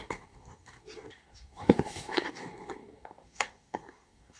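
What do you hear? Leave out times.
Fingernails picking and scraping at a plastic tamper-evident seal sticker on a cardboard phone box: scattered small clicks and scratches.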